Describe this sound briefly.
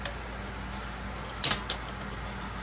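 Scattered light clicks and taps of small wooden model-kit parts being handled and pressed into place.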